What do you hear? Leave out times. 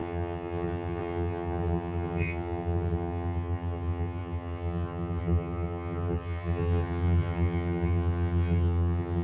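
Diesel engines of heavy construction machinery running steadily: a low rumble under a constant drone that wavers a little in pitch.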